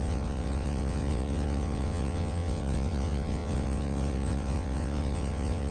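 A steady low hum with a stack of even overtones and a constant hiss above it, unchanging in level or pitch.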